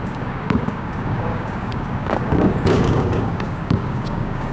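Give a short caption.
Basketball bouncing on a concrete driveway.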